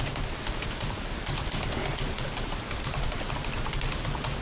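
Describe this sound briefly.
Typing on a computer keyboard: a run of soft, irregular key clicks.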